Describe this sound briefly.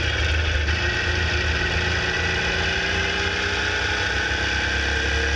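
Air-cooled 1200cc Volkswagen flat-four of a Formula Vee race car at speed, heard onboard over a steady rush of wind noise.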